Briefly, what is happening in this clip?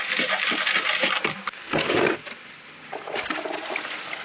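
Metal air-motor parts of a pneumatic impact wrench clinking on a workbench.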